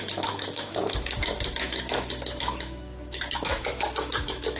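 Metal fork beating raw eggs in a ceramic bowl: rapid clinking of the fork against the bowl, several strokes a second, with a brief pause about three seconds in.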